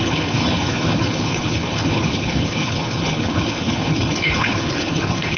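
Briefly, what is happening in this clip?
Steady hiss of a steamer pot of boiling water as batter is ladled into a hot glass dish inside it, with a few sharp clinks of the ladle.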